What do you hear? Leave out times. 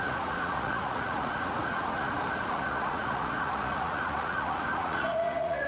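Metropolitan Police Mercedes Sprinter van siren in traffic.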